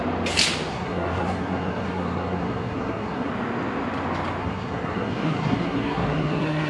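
Highway traffic: a steady rush of passing vehicles under the low drone of a heavy vehicle's engine, which moves up in pitch about halfway through. One sharp click less than a second in.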